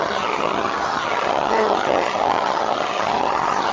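A steady, even rushing noise, with a faint voice murmuring about halfway through.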